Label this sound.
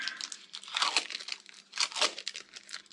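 tape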